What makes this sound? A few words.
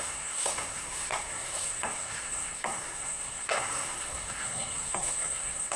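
spatula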